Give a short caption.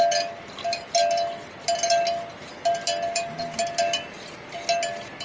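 Livestock bells clanking and ringing in an irregular jangle as the animals move, many strikes overlapping.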